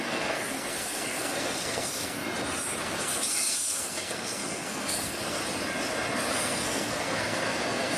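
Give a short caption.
Double-stack intermodal container train passing: steady noise of steel wheels running on the rails under the loaded well cars, with a thin high wheel squeal now and then.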